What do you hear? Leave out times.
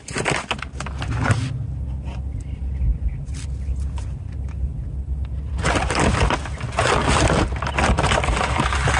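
Paper bags being torn into pieces and crumpled by hand.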